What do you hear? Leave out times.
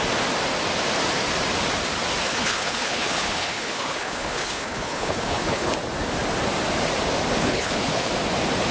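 Ocean surf breaking and washing through the shallows: a steady rushing of white water, with a few brief lulls.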